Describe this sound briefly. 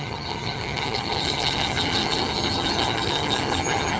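Crawler bulldozer at work: a low diesel drone under high-pitched squealing and clanking from its steel tracks, dipping briefly a few times.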